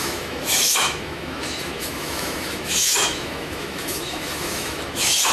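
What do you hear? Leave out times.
A martial artist repeats a low block from cat stance.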